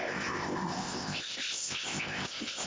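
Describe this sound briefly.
Passenger coaches of a departing train rolling past close by: a loud, steady rumble of steel wheels on the rails, with metallic clanks and clatter from the running gear over the track.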